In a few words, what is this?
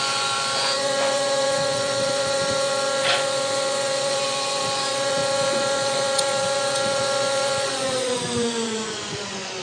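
power tool motor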